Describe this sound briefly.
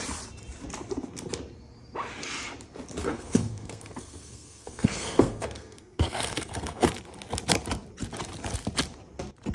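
Handling noises from unboxing a backpack: packaging crinkling and rustling, with many scattered clicks and thumps.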